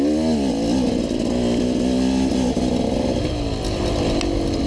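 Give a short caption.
Off-road dirt bike engine being ridden hard, revving up and down continuously as the throttle is worked and gears change.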